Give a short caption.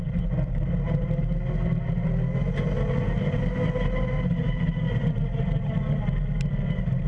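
Can-Am Commander UTV's V-twin engine running under load, its note rising and falling again and again as the throttle changes, over a steady heavy low rumble of road and wind noise picked up under the body by the wheel.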